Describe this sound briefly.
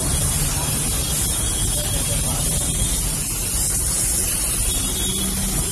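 Aerosol spray-paint can hissing steadily as paint is sprayed onto a vehicle's front grille.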